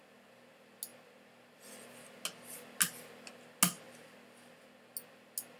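A few scattered sharp clicks over a faint steady hum, the two loudest about three and four seconds in.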